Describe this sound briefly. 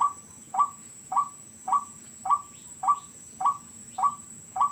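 White-breasted waterhen call played through a Bluetooth speaker as a lure.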